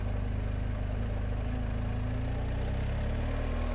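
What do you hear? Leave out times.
BMW R1250 GS Adventure's boxer-twin engine pulling away at low speed.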